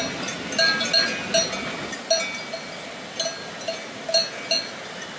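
Cowbells on grazing cows clanking irregularly, about ten ringing strikes, most of them in the first half, over the steady rush of a mountain river.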